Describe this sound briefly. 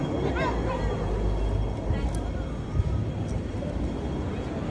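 City street traffic noise with people talking nearby.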